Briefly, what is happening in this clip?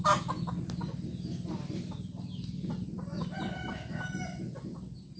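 Chickens clucking.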